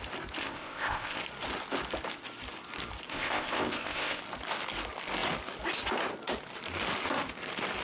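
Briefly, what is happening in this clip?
Plastic bags crinkling and rustling as they are handled and opened by hand, with a few sharp clicks and knocks from small parts in between.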